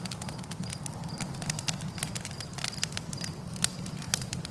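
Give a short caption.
Newly lit campfire of pine twigs and larger sticks crackling, with irregular sharp pops scattered throughout over a faint low rumble.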